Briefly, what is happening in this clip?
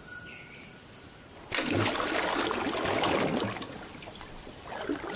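A ripe rubber tree seed capsule bursts open with a sudden crack, flinging out its nuts.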